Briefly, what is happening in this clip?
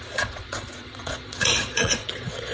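Table knife cutting through a small pizza's crust and tapping and scraping on a plate in short scattered strokes.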